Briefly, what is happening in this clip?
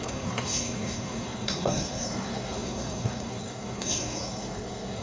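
Metal spoon scraping and clinking against a steel plate as pieces of mango barfi are lifted out.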